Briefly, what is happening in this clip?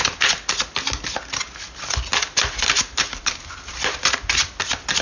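A deck of oracle cards shuffled by hand: a long run of quick, irregular clicks and rustles as the cards slide and slap together, with short pauses between bursts.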